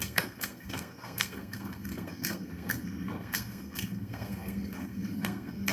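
Close-miked chewing of spiced chicken leg pieces: irregular wet mouth smacks and clicks, about two a second, over a steady low hum.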